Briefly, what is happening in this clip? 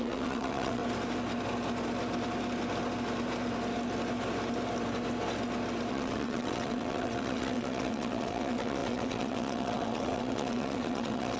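Belarus MTZ tractor's diesel engine running steadily, first heard from inside the cab, with a strong steady hum.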